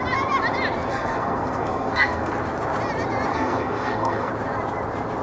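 High-pitched children's shouts and calls over a steady hubbub of voices on a playing field, with a single sharp knock about two seconds in.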